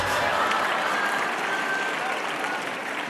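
Audience applauding, loudest at the start and slowly dying down.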